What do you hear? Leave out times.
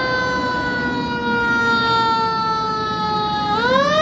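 Fire engine siren wailing as the truck passes.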